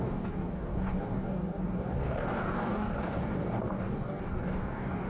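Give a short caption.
Mercedes-Benz Conecto city bus heard from the driver's cab while driving: a steady engine hum with road and cabin noise.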